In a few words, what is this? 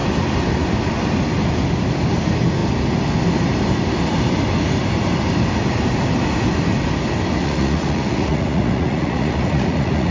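freight train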